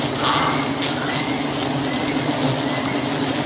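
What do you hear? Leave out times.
Steady hum of a honey bee colony swarming around an exposed wild comb as it is being harvested.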